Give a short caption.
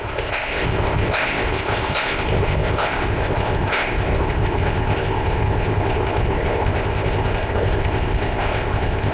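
Mitsubishi Fuso 6D22 inline-six diesel engine, freshly rebuilt and running steadily at idle on a test stand.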